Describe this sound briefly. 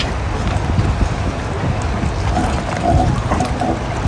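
Wind buffeting the microphone over small waves lapping among shallow shore rocks, with a few light knocks.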